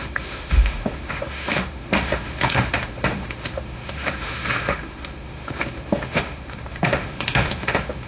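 Wooden spatula stirring and scraping thick, sticky ube halaya around a stainless steel pan, making irregular soft knocks and scrapes against the pan.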